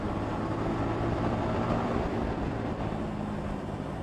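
Yamaha XSR155's 155 cc single-cylinder engine running steadily as the motorcycle is ridden.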